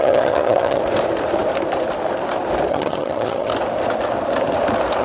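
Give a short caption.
O gauge coarse scale model train running on a garden track: a rapid clatter of wheels over the rail joints over a steady running hum.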